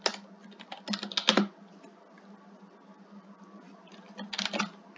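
Computer keyboard typing: short runs of keystrokes in the first two seconds, a pause, then another run near the end, over a steady low hum.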